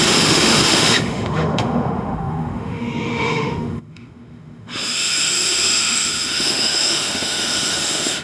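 Glass dab rig being pulled on, air hissing through the carb cap and water pipe in two long draws with a short break about four seconds in. A single light click comes about a second in.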